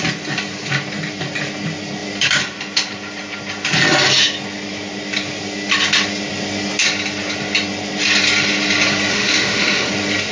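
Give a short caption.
Handling noise from a plastic Paw Patrol Skye toy helicopter being picked up and waved about: scattered small clicks, knocks and rubbing of plastic.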